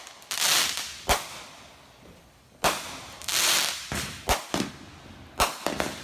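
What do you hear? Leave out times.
Aerial fireworks going off in quick succession: a string of sharp bangs and longer hissing bursts.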